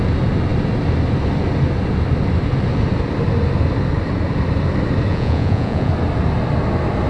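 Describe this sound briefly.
Steady rush of airflow around a glider's cockpit and canopy in flight, a low, even noise with no engine note.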